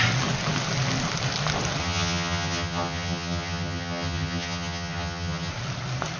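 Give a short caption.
Sliced onions, green chillies and curry leaves sizzling steadily as they fry in hot oil in a clay pot, with a wooden spoon stirring through them.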